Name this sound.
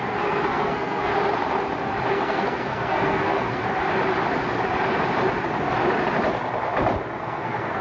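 train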